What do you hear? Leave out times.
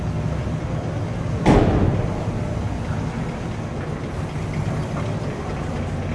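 1965 Chevrolet Chevelle Malibu wagon's 283 cubic-inch V8 running at low speed as the car rolls slowly along, a steady low hum.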